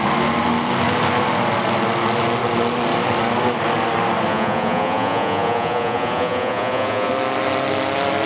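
Several demolition derby cars' engines revving at once, their pitches rising and falling over each other, loud and unbroken.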